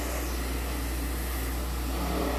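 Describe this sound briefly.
Pressure washer spraying a semi truck: a steady hiss of the water jet against the truck's metal over a low, constant drone.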